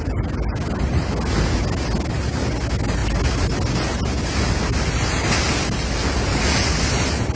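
Water rushing and splashing along the hull of a fishing boat under way, with wind buffeting the microphone and a steady low rumble underneath.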